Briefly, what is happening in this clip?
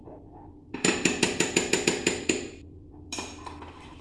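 A kitchen utensil clinking against dishes at the counter while dough ingredients are mixed.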